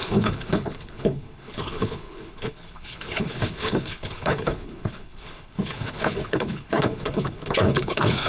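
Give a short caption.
Knocks, clinks and scrapes of metal parts being handled as a Polaris RZR drive shaft is worked by hand into its center carrier bearing, with many short sharp knocks throughout.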